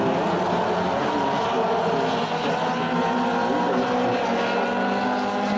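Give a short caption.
Several Mini Stock race cars racing around a paved oval, their engines layered together. The engine pitch rises and falls in slow waves as the cars come past and move away.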